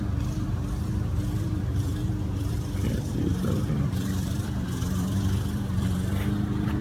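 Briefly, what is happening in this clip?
Steady hum of a vehicle engine running.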